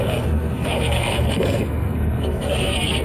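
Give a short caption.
RC rock crawler's electric motor and gears whining in short pulses as it climbs between two tree trunks.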